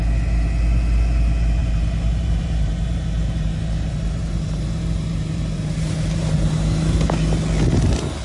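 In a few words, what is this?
car engine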